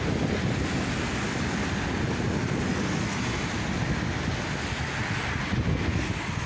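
Wind buffeting the microphone: a loud, steady, rough rumble.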